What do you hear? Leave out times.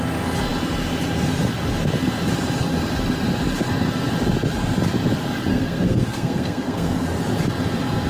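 A car engine idling steadily, with the irregular swish and scrape of a snow brush pushing heavy snow off the car's hood and windshield.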